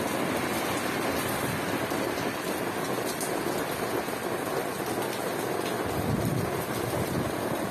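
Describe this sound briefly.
Steady rain falling on roofs and a wet street, an even hiss that holds at one level throughout.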